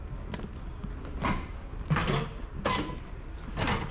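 Footsteps going down a travel trailer's aluminum entry steps: a run of heavy, clanking footfalls about three-quarters of a second apart.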